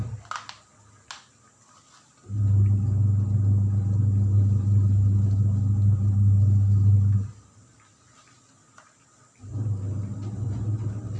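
Saucepan of water and greens simmering on an electric hotplate: a low electrical hum switches off about half a second in, returns about two seconds later, then cuts out again for a couple of seconds near the middle. Faint bubbling and a few light ticks sit underneath.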